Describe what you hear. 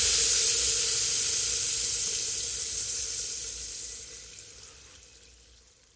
Sound effects > Natural elements and explosions
Effervescent granules poured into liquid and reacting naturally. Great for chemical reactions, liquid detail, or organic texture.